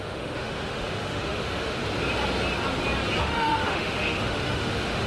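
Steady low rumble of city street and vehicle noise, with faint voices in the middle.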